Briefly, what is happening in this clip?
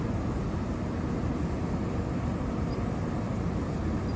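Steady low roar inside the cabin of an Airbus A320-232 on final approach with flaps extended: engine and airflow noise, with a faint steady hum running through it.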